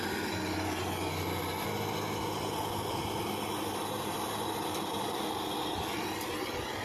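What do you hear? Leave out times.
Gas brazing torch flame hissing steadily as the copper refrigerant pipe joints at a freezer compressor are brazed.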